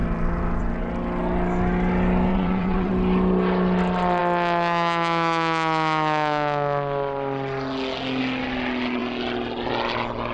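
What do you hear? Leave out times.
Pitts aerobatic biplane's piston engine and propeller running.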